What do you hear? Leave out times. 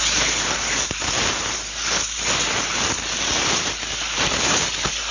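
An Airspade air-excavation tool's compressed-air jet hissing steadily as it blasts soil away from a tree's buried root collar.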